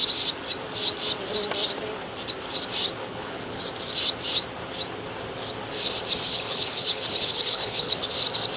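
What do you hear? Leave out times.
Swallow nestlings begging from their mud nest.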